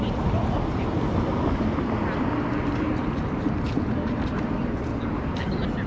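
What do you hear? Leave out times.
Busy city street ambience: traffic running by.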